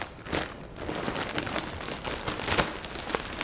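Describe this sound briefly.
Clear plastic packaging crinkling and crackling irregularly as it is peeled off and pulled away from a tightly rolled comforter.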